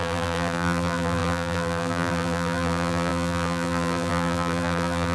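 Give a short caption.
Lego inline-four vacuum engine running on a vacuum cleaner's suction, with the vacuum's steady whine underneath and the clatter of the Lego engine and transmission.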